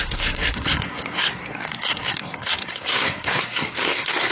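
Cordless impact driver sinking a coarse-thread drywall screw into a pre-drilled hole in a wood panel, hammering in several short, rapid bursts of clicks.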